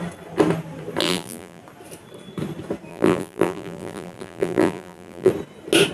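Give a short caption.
A screwdriver working the brass terminal screws of a plastic two-way light switch while connecting a wire: about a dozen faint, irregular clicks and taps of the tool, fingers and plastic.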